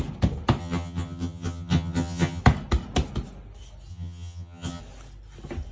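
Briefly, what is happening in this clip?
Pizza dough being worked on a floured silicone pastry mat.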